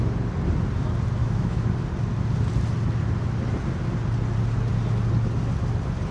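Steady low drone of a watercraft's engine under way on a river, with wind buffeting the microphone.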